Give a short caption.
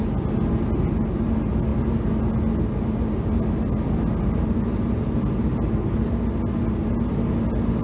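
Dirt Super Late Model's V8 engine running steadily at low speed, heard from inside the cockpit as the car rolls slowly, with a steady high whine above it.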